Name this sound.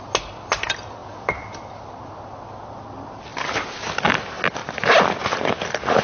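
backpack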